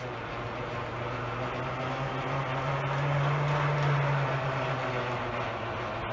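An electric motor on the home-built quad runs under load. It cuts out for a moment just after the start, then runs steadily for about seven seconds with a low hum that rises slightly in the middle as the machine's front end lifts.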